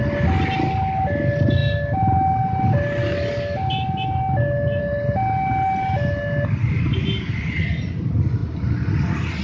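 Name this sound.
level crossing alarm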